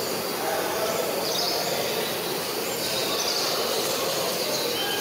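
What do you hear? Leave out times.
Tropical forest ambience.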